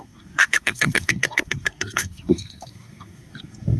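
Grey francolin calling: a rapid run of about a dozen sharp notes, some eight a second, lasting about a second and a half. Two softer, lower sounds follow.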